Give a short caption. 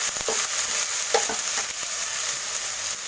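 Garlic paste and bay leaves sizzling in hot oil in a kadhai while a steel spatula stirs them, knocking against the pan a few times.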